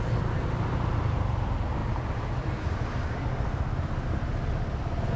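Steady vehicle and traffic noise, mostly a low rumble with an even hiss above it.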